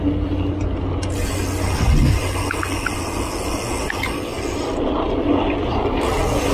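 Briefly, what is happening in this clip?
Bicycle rolling on a concrete road with wind rushing on the microphone.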